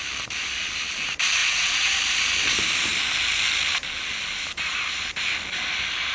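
Steady FM radio static hiss from a Sony Ericsson phone's FM tuner between stations. Brief drop-outs break it several times as the tuner steps from frequency to frequency, and it gets a little louder about a second in.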